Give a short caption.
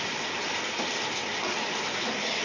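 Thick tamarind-ginger pickle sizzling and bubbling in a non-stick pan as it is stirred with a spatula, a steady hiss.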